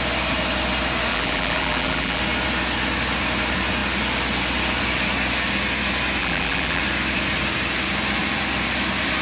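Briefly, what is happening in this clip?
Sawmill machinery running steadily: a constant engine and saw noise that does not change in level.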